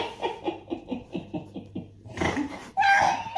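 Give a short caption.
People laughing.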